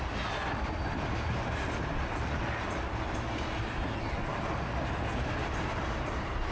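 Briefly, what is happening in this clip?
Ballast hopper cars of a freight train rolling steadily past, wheels clacking over the rails with a constant low rumble. A few short, high screeches of wheel on rail cut in now and then.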